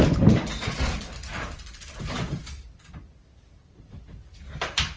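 Small plastic bearing balls spilled on a desk, clicking and rattling as they scatter and are handled, with a louder low knock about a quarter second in and another sharp click near the end.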